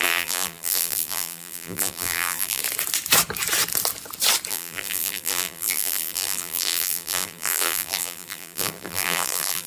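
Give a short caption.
Hands squeezing and pressing a thick pink slime, giving dense crackling and popping of trapped air.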